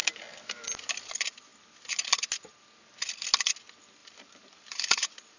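Small steel valve-train parts (valve springs, retainers and keepers) from an M54B30 cylinder head clinking together as they are handled. There are a few sharp single clicks, then three bursts of metallic jingling, roughly a second and a half apart.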